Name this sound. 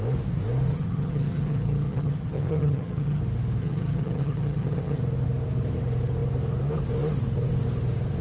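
jet ski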